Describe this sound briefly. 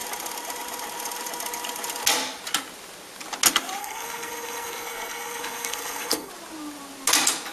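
JVC KD-A11 cassette deck's transport keys clunking and the tape fast-winding: three stretches of a whine that rises as the reels spin up and falls away as each wind is stopped, with sharp key clicks between them.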